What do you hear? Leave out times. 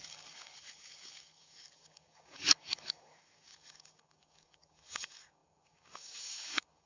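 Scissors cutting into a rubber balloon stress ball.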